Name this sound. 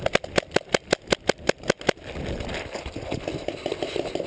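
paintball marker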